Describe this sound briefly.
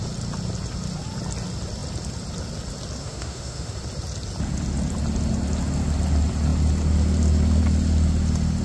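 Fish pakoras sizzling as they deep-fry in hot oil: a steady hiss with a low hum underneath.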